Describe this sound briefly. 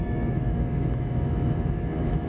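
Airbus A320's turbofan engines at takeoff thrust, heard inside the cabin during the takeoff roll: a steady engine whine over a loud rumble from the engines and the wheels on the runway.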